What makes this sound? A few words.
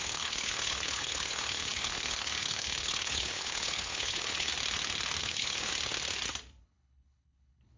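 impact wrench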